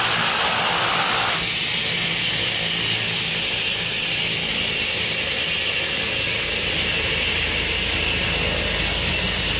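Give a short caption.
Cessna Caravan's turboprop engine running steadily as the plane taxis, a steady turbine whine over a rushing hiss.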